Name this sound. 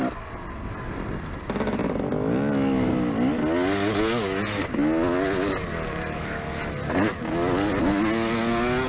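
dirt bike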